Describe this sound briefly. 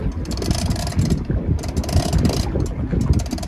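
Heavy conventional fishing reel being cranked in short spurts against a big fish on the line, its gears whirring with fine ratchet-like ticking; about five winding spurts.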